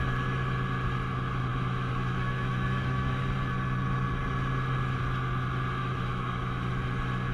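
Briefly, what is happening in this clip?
Snowmobile running at a steady cruising speed along a packed-snow track: a constant engine drone over the rushing noise of the ride.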